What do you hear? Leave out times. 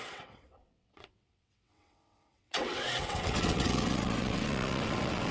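Predator 8750 inverter generator's engine being started cold on choke.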